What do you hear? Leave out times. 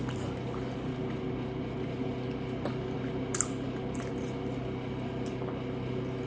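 Close-up eating sounds: a metal spoon clicking and scraping in a paper cup of chili, with quiet chewing, a few sharp clicks.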